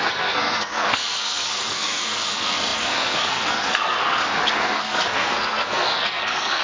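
Steady mechanical noise of a factory assembly line running, with a change in the noise about a second in.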